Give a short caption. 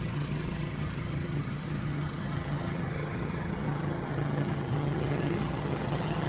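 Simplicity Coronet rear-engine riding mower running steadily while mowing.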